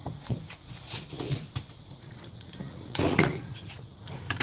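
Masking tape and the protective paper backing being peeled off a clear acrylic sheet: scattered crackles and tearing, loudest about three to three and a half seconds in.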